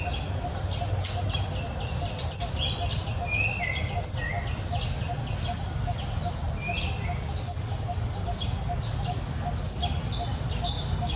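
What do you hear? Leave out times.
Outdoor birdsong: short repeated chirps and descending calls, over a steady fast-pulsing tone.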